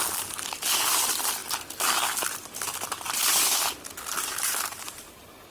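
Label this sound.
footsteps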